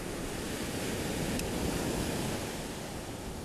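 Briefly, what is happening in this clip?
Ocean surf breaking and washing up a sandy beach.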